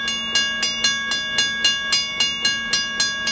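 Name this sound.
crossing bell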